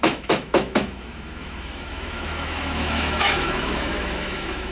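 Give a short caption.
Metal tools clinking and tapping on the steering head of a Honda Vario 150 scooter under repair.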